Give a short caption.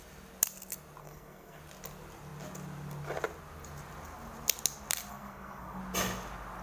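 Crisp fried chips handled and dropped into a plastic jar.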